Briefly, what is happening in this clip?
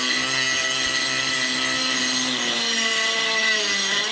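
Ingersoll Rand air die grinder running at high speed with a steady whine.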